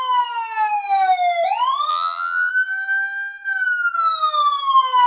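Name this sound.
siren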